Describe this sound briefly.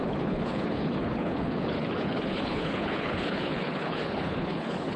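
Steady wind noise on the microphone over the soft wash of small waves at the water's edge.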